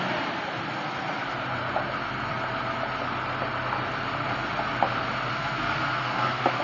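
Diesel engine of a multi-axle mobile truck crane running as the crane creeps forward, a steady low hum under constant noise, with two sharp clicks in the second half.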